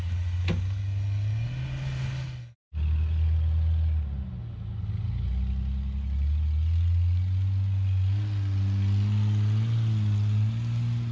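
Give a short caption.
4x4 engines working hard as the vehicles climb a steep dirt slope.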